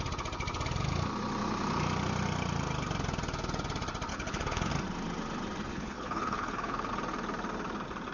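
Farmtrac 45 tractor's three-cylinder diesel engine running steadily as it slowly moves a loaded trolley. About five seconds in, the engine note becomes lighter.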